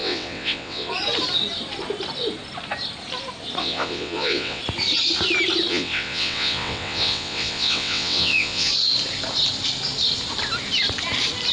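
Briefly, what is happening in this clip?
Backyard chickens and other birds calling.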